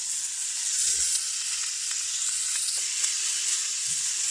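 Fillet steak sizzling as it sears in the hot inner pot of an electric multi-cooker: a steady high sizzle, with a few faint knocks.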